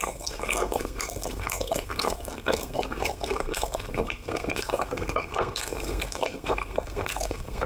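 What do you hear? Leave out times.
Close-miked biting and chewing of round gummy jelly candies: a dense, unbroken run of sharp little clicks and wet mouth sounds.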